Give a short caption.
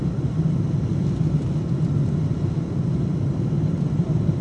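Steady low rumble heard inside the cabin of an Airbus A350-900 climbing out after takeoff, its Rolls-Royce Trent XWB engines at climb power.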